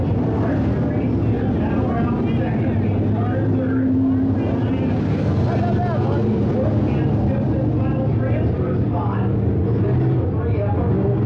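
Indistinct chatter of several nearby people over a steady low drone of dirt-track race car engines.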